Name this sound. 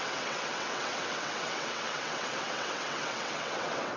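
balloon burner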